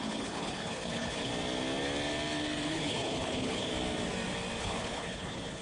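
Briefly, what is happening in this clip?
Motorcycle engine running.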